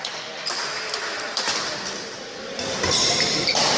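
Badminton rally: sharp racket strikes on the shuttlecock and quick footfalls on a wooden court floor, with shoes squeaking on the floor near the end as the play gets louder.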